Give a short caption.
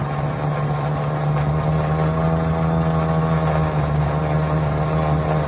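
A POWERSMART 80V battery-powered dual-stage snowblower running under load as its auger and impeller chew through and throw wet, slushy snow.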